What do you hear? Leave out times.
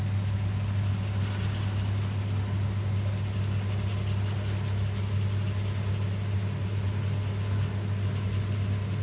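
Graphite pencil scratching on paper in short shading strokes, over a steady low hum.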